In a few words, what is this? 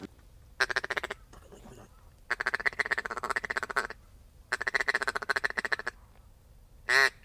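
duck call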